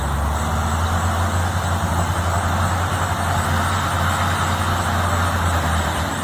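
Heavy diesel engine of a wheel loader running as the machine drives, a deep steady drone that eases off about six seconds in.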